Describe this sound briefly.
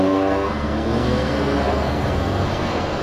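Cars driving past on a street: engines running and tyre noise.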